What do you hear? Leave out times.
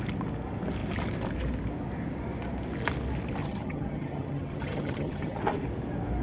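Hands squeezing, crumbling and stirring wet grey sand in a plastic basin of water: sloshing and splashing with gritty crackles and drips, over a steady low rumble.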